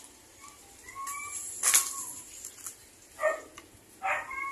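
Birds chirping in short separate calls, with a sharp click about two seconds in and two short, pitched animal yelps in the last second and a half.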